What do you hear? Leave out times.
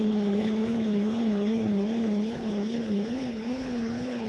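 Dodge Ram pro stock diesel pulling truck's engine running flat out under load as it drags the sled, its note wavering quickly up and down.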